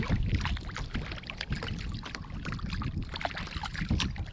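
A small hooked fish splashing and thrashing at the water surface right beside a kayak as it is reeled in, in short irregular splashes, over a low wind rumble on the microphone.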